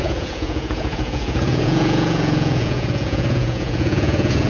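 Small motorbike engine running as the bike rides along, its note swelling about two seconds in and again near the end as the throttle opens.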